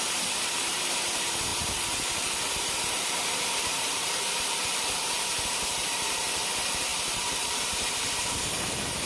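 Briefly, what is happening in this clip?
Band sawmill running, its blade cutting lengthwise through a coconut palm log: a loud, steady hiss of cutting over a constant whine.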